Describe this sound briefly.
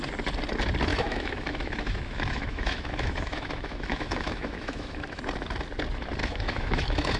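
Mountain bike rolling fast down a rocky trail: the tyres crunch and clatter over rocks and loose dirt and the bike rattles continuously, over a steady low rumble of wind on the microphone.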